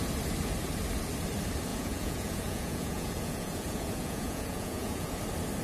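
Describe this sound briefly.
Big surf breaking and washing up a sandy beach: a steady roar of water noise.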